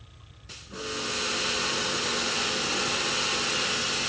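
Electric pressure washer starting about a second in and then running steadily: a motor hum under the loud hiss of the high-pressure water jet spraying onto the boat's deck.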